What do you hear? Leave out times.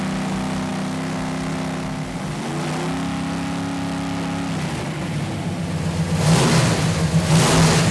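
Stroked 498-cubic-inch Ford 427 FE top-oiler V8 running on an engine dyno: it idles steadily.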